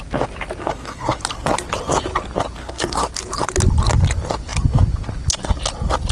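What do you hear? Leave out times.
Close-miked chewing and mouth sounds of a man eating, with irregular small clicks and smacks throughout.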